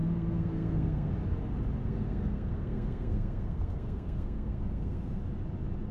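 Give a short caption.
Ride sound inside a Nissan Diesel KL-UA272KAM city bus on the move.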